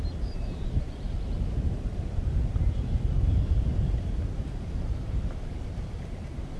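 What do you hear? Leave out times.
Wind buffeting the microphone over water against a kayak, with a few sharp clicks along the way.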